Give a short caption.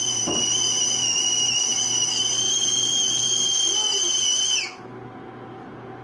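Stainless stovetop kettle whistling steadily at the boil on an induction hob.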